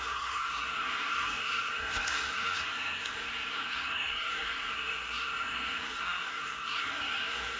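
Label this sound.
hair clipper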